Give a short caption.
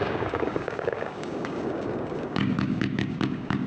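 Heron Professional Powerbox 1 fireworks compound, four linked 25 mm batteries firing: many sharp shots and shell bursts in quick succession over a steady crackle.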